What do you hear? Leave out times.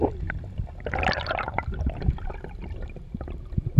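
Underwater water noise heard through a diving camera during a free-dive ascent: a steady low rumble of moving water.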